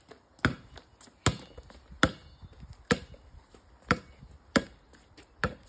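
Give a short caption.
Basketball being dribbled on brick paving.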